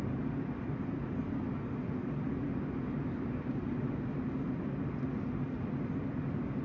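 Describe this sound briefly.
Steady cabin noise of a Boeing 737-900ER in flight, heard from a window seat beside the engine: a low, even drone from its CFM56-7B turbofans and the airflow, holding level throughout.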